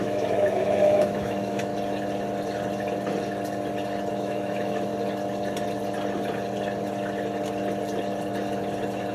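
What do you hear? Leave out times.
Bosch WFM4030 front-loading washing machine draining ahead of its rinse inter-spin: the drain pump hums steadily with water running through it.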